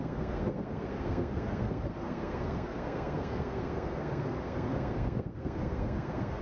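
Water rushing steadily out of an inner-tube water slide's exit tube into the shallow runout lane. A rider on an inner tube slides out and splashes to a stop in the runout about halfway through.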